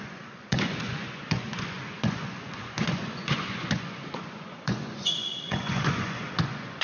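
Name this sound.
basketball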